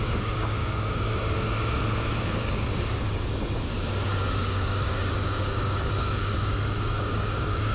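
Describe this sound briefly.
Sport motorcycle engine cruising at low speed, heard from the rider's seat.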